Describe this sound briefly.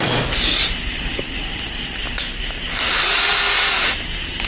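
Handheld power drill with an 1/8-inch bit running in two short spurts.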